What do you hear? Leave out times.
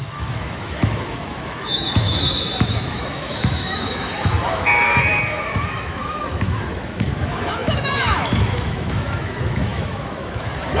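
Basketball dribbled on a hardwood gym floor, a run of low thumps.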